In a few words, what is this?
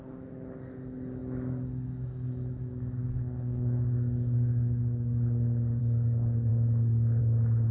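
engine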